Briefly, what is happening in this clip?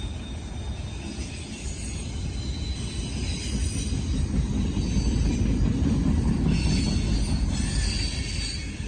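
Freight cars of a mixed manifest train rolling past: a steady low rumble of steel wheels on rail, with thin high-pitched wheel squeal from the curve and scattered clicks as the wheels pass over rail joints.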